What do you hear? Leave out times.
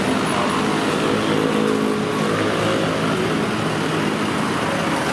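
City road traffic: a steady wash of car and bus engine and tyre noise from the busy street beside the sidewalk.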